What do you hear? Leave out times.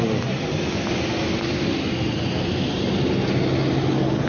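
Steady noise of a car driving.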